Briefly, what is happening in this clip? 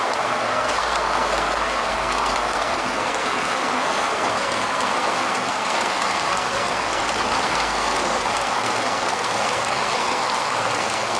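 OO gauge model oil tank wagons rolling past on the model railway track, a steady rolling rattle with fine ticking from the wheels.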